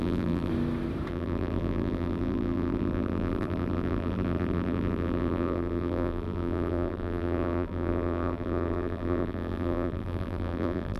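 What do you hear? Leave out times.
ATV engine running while riding a gravel trail, its pitch rising and falling repeatedly with the throttle, over a steady low rumble.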